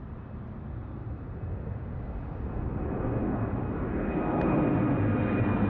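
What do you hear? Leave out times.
Boeing 737-900's twin CFM56-7B turbofans at takeoff power as the jet lifts off and climbs out.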